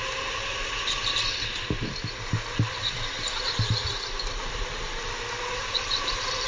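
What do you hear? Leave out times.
Electric go-kart heard from on board.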